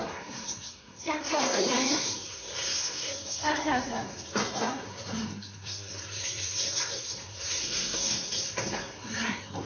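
Water poured from a plastic bowl, splashing over a small monkey and onto a tiled floor while it is bathed, with short voices breaking in now and then.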